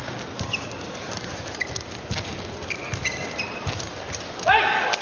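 Badminton rally: a run of sharp racket strikes on the shuttlecock with low thuds of footwork, and short high squeaks of shoes on the court mat. A voice rises near the end.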